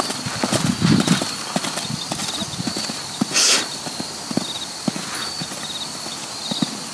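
Horse cantering on a sand arena, its hoofbeats thudding in a rolling rhythm and growing fainter as it moves away. There is a short rush of noise about three seconds in.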